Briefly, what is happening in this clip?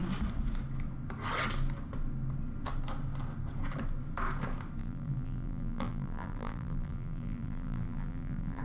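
Trading-card pack wrapper crinkling and tearing as it is handled and ripped open. Only a few faint handling clicks come first.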